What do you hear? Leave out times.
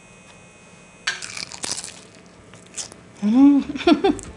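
A bite into crispy, double-fried Korean market-style chicken.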